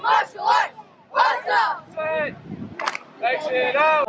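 A group of martial arts students shouting in unison during a form: a run of short, sharp shouts, roughly two a second with brief pauses. A single sharp crack about three seconds in.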